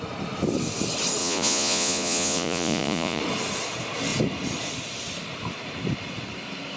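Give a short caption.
A Thurbo Stadler Rail electric regional train running past.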